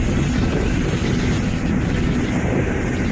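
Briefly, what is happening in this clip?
Mercury outboard motor running at speed on a speedboat, under heavy wind buffeting on the microphone and the rushing water of the wake.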